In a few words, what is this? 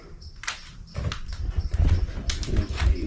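footsteps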